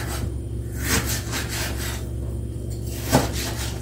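Kitchen knife sawing through a piece of beef rib on a wooden cutting board: faint rasping strokes, with a single knock on the board a little over three seconds in.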